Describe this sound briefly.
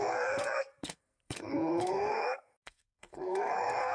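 A gruff creature voice.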